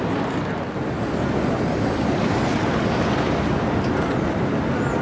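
Waterfront ambience: a steady rush of wind on the microphone over open water, with a low engine drone from a passing vessel. A few faint high chirps come near the end.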